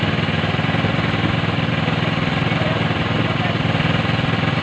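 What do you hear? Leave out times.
A small engine running steadily at an even speed, making a constant hum.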